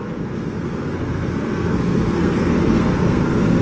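Diesel-electric locomotive engine running as the locomotive moves along the track: a steady low rumble with a droning tone that grows louder about halfway through.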